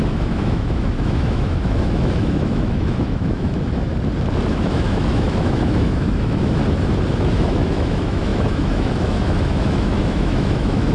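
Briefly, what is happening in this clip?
Steady low rumble of wind buffeting a camera microphone on a moving car, mixed with road noise.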